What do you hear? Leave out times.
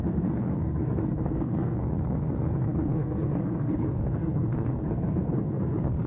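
Steady low engine and airflow noise inside the cabin of a Boeing 747, from the four-engine jet's turbofans during the climb after takeoff.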